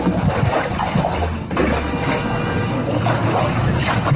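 People wading through floodwater, the water sloshing and splashing with each step.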